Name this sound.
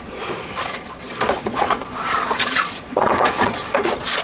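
paper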